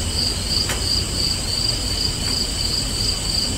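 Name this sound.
cricket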